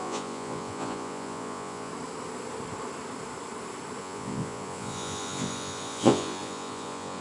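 R46 subway train standing at the platform with its doors closed, its equipment giving off a steady electrical buzz. A faint high whine comes in about five seconds in, and a single sharp clunk follows a little over a second later.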